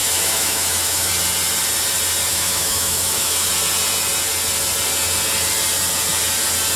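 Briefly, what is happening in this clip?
Large machine tool turning a big engine crankshaft while a journal is machined under flooding coolant: a loud, steady mechanical hum with a constant high hiss of spray and cutting.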